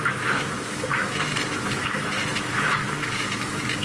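Steady hum and hiss from a 35mm print's optical soundtrack running on a Steenbeck flatbed editor, with short soft noises from the film's sound at uneven moments over it.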